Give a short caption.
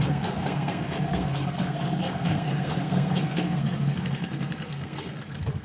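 Motorised sewing machine running as it stitches fabric: a steady motor hum under a fast, even needle clatter.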